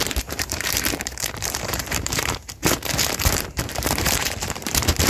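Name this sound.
plastic bag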